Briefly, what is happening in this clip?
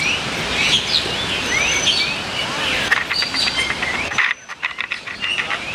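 Aviary birds calling: many short rising chirps and squeaks over a steady background hiss.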